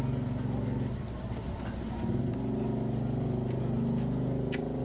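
A van's engine idling steadily, with a brief change in pitch about one and a half seconds in. A few light clicks come near the end.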